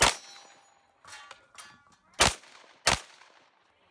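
Three gunshots, one near the start and two close together later, with steel targets ringing after the hits.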